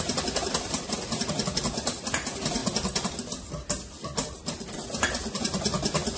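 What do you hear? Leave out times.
Wire whisk beating heavy whipping cream by hand in a metal bowl.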